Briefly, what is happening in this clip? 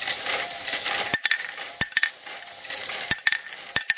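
LEGO Technic Great Ball Contraption module running: a motor drives plastic gears with a steady whine while plastic balls click and clatter as the mechanism pushes them along.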